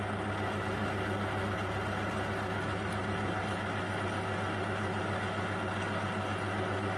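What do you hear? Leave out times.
Metal lathe running steadily with a low hum, while a drill bit turning in the chuck cuts into a metal job held in the tool post.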